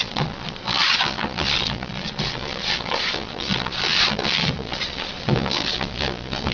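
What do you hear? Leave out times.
Plastic door trim panel of an Isuzu pickup being handled and fitted back onto the door: irregular clicks and knocks of plastic against the metal door, with a few short scraping, rubbing stretches.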